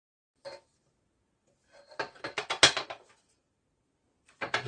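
Thin sheet steel clanking and scraping against a bench-mounted sheet metal folder as the bent piece is handled. There is a single light knock early on, then a rattle of metal clanks in the middle, the loudest near three seconds in, and another short clatter near the end.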